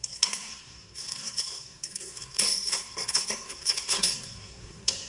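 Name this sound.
surgical instruments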